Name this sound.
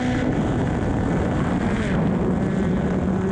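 jet ski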